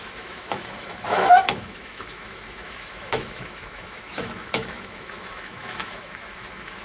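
Wooden spatula knocking and scraping against a wok as noodles and vegetables are tossed: scattered short knocks, the loudest a brief clatter about a second in.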